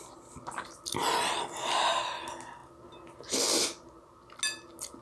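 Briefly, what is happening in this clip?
Ramen noodles slurped off chopsticks and chewed.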